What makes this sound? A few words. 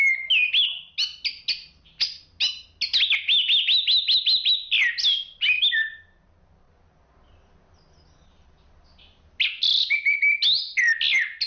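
thrush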